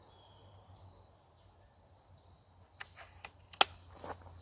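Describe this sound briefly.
Sharp metallic clicks and clacks of a B3-1 underlever .177 spring air rifle being cocked and loaded, the underlever swung down and back.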